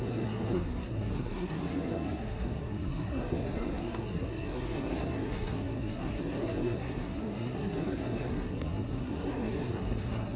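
Freight train wagons rolling past at speed on renewed track: a loud, steady rumble of wheels on rail, with a few faint sharp clicks.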